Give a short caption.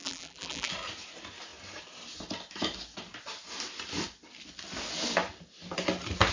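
Packaging being handled during an unboxing: crinkling and rustling in irregular bursts, with a few short knocks.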